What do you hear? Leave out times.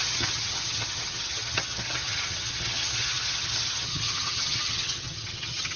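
Pork shoulder sizzling in a hot oiled grill pan.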